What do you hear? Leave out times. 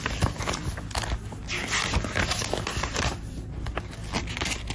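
Paper rustling and crinkling in short, irregular bursts as a folded instruction manual is handled and its pages turned.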